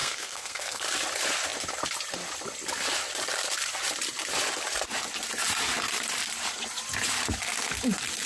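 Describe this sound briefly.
Dense, irregular rustling and crinkling with many small clicks, the sound of things being handled.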